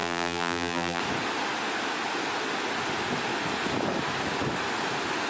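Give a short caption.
Steady rushing of a fast river, with wind buffeting the microphone.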